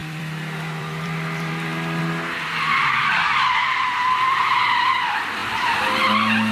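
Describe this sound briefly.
Cars at speed on a racetrack, one clip after another: engines revving up through the gears, the pitch climbing and dropping at each shift. Tyres squeal and skid as cars slide through corners, with tyre spray hissing on the wet track in parts.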